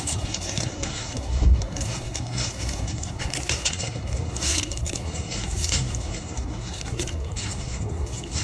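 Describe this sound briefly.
Thai basil sprigs being picked by hand: leaves rustling.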